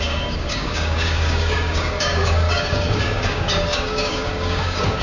hill above Plaza el Descanso, Valparaíso - ambinence heard on hill above plaza
ambience on a small hill (called Pompeij) above Plaza el Descanso, gas truck, school (they've played a march in the yard), dogs, etc.
(Sony PCM D50, DPA4060)